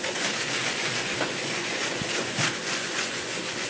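A baren rubbed in small circles over parchment and paper laid on an inked woodblock, pressing the paper down to take the print: a faint, even rubbing hiss.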